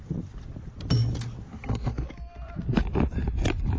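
Low rumble of wind and water around a small boat, with a string of sharp knocks and clatters as the camera is handled and swung around.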